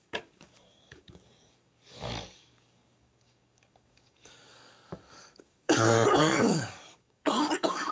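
A man coughs loudly twice in the last few seconds. Before that there are only faint clicks and soft rustles of trading cards being handled.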